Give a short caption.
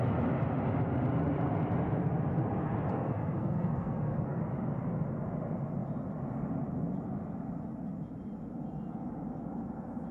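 Twin turbofan engines of an Airbus A320-family airliner at climb thrust as it passes overhead after takeoff.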